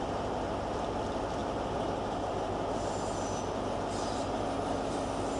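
Train running slowly over the curved pointwork of a station approach, a steady rumble of wheels on rail. From about halfway through, a thin high wheel squeal joins in.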